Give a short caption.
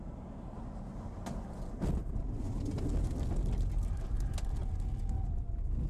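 Road and wind noise inside a car's cabin, picked up by a dashcam.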